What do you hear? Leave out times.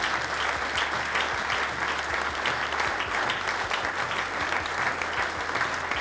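A roomful of people applauding.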